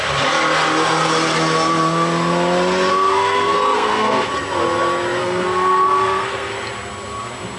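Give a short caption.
Group A hatchback race car accelerating hard up the hill. The engine note climbs steadily in each gear, with quick upshifts that drop the pitch back.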